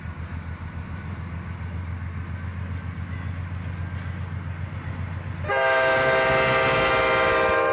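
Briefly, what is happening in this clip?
Norfolk Southern diesel locomotive running with a steady low engine rumble as it rolls past.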